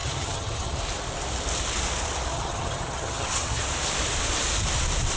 installation Forteresse (2) de l'artiste UPGRAYYDD RECIDIVEToulouse, France - Une installation faite de couverture de survie dans le vent
Son pris dans une exposition sauvage "Crève Hivernale".
Je suis devant une installation de UPGRAYYED RECIDIVE : un abris fait de bandelette de plastique. Avec le temps, cet abris appelé "Forteresse" s'est détérioré et le vent s'est mis à agiter ces lambeaux de plastique. On dirait presque que ces forteresses sont vivantes et me murmurent des poèmes dans une langue inconnue.
Pour apprécier au mieux la prise son, écouter au casque car la prise son est binaurale (son à 360degré).
16 January 2017, 19:40